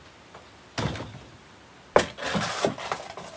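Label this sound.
hand tool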